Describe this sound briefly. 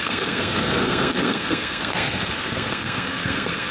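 Hands plucking feathers from a chicken on a sack: soft rustling and scattered small clicks over a faint steady hiss.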